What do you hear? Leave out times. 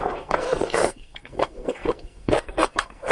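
Close-miked eating sounds: instant noodles and boiled egg chewed and slurped with loud, wet mouth noises.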